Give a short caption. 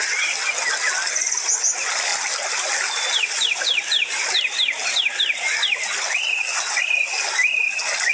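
Many small birds chirping and twittering together in a continuous, dense chorus of short, quick calls.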